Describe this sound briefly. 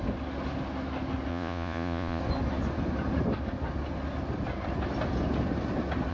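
Zoomlion ZD160S-3 crawler bulldozer working: its diesel engine runs steadily, its note shifting now and then, while its steel tracks clatter and clank.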